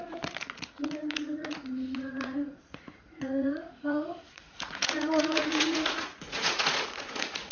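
A plastic chip bag crinkling and crackling as it is handled, with a voice humming short held notes over it.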